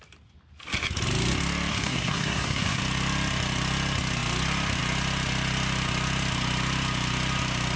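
A Toro edger's 2 hp Suzuki four-stroke engine is pull-started and catches at once about a second in, then runs steadily. It is running on a non-original Briggs & Stratton plastic carburetor adapted to its intake manifold.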